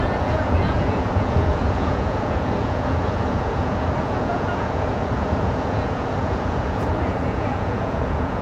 Sound effects > Other mechanisms, engines, machines
room tone metro mexico city